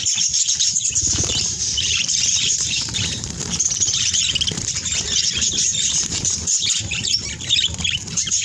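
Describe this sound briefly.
A flock of budgerigars chattering nonstop in a dense high warble while fluttering their wings and rustling through leafy greens as they bathe in them.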